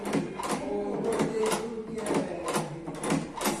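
Lever door handle being pressed and released over and over, its latch mechanism clicking about three times a second as the lever springs back. The handle is returning freely now that its spindle is centred and aligned.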